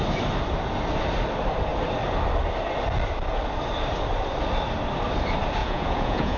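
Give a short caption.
Container wagons of a freight train passing at speed on the adjacent track: a loud, steady rush and rumble of steel wheels on rail.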